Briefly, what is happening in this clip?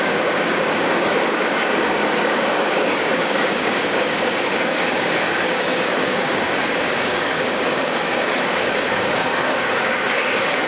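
Freight train of covered hopper cars rolling past close by: a steady, loud noise of steel wheels running on the rails, with the diesel locomotives pulling away at the head of the train.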